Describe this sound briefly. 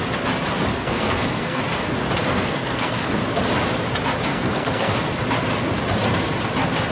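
1992 Kolbus HD150 three-knife book trimmer running inline with its perfect-binding line: a steady mechanical clatter with rapid, repeated clicks.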